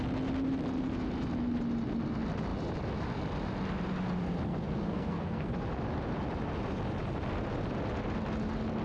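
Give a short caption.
2008 Kawasaki ZX-10R's inline-four engine running under way, with wind rushing over the microphone.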